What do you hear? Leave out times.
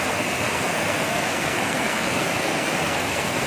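Waterfall pouring down onto rocks with the stream rushing over the boulders below: a steady, even rush of water.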